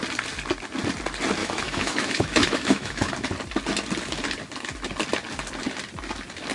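A hand rummaging through a bucket packed with foil blind bags and plastic capsules: packets crinkling and capsules clicking against one another in quick, irregular bursts.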